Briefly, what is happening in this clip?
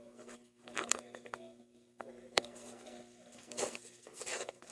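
Steady low hum of a stainless-steel chamber vacuum packaging machine, with scattered clicks, knocks and rattles and a few short rustling bursts.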